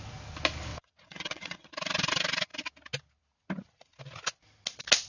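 Dryer lint being pulled out of a plastic vacuum dust cup and handled: a soft rubbing and rustling, then hands brushing off with a series of light taps and knocks near the end. A low background hum stops abruptly a little over half a second in.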